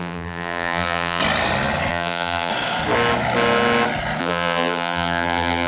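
Heavy truck engine running steadily, with a reversing alarm beeping about three times around the middle.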